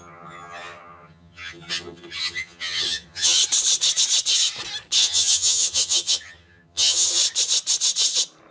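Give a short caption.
A small mongoose biting a rat on wire mesh.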